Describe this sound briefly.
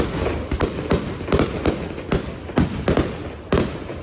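Fireworks display.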